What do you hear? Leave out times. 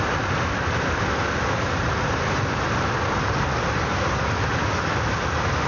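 Steady wind and road noise of a car driving fast, heard from inside the car.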